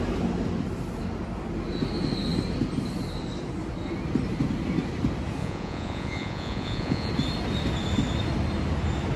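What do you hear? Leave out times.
GO Transit bilevel passenger coaches rolling past close by: a steady low rumble of steel wheels on rail, with thin high-pitched wheel squeals coming and going over it.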